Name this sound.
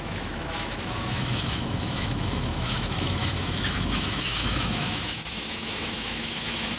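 frying pan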